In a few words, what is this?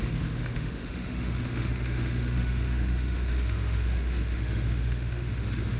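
tractor engine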